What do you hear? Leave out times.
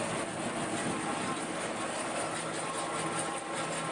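Steady engine running with a constant hiss over it, unbroken throughout.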